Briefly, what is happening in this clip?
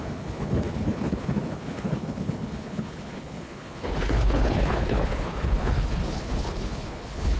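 Stormy weather.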